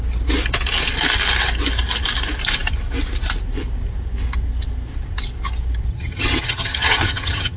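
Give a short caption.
Rustling and crinkling of paper food wrappers mixed with crunchy chewing, in irregular bursts over a steady low hum.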